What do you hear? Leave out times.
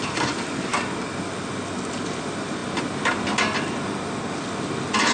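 Water at a rolling boil bubbling steadily in an aluminium saucepan as broccoli florets are put in with metal tongs.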